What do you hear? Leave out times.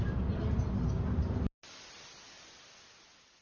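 City bus running, heard from inside the cabin: a steady engine and road rumble.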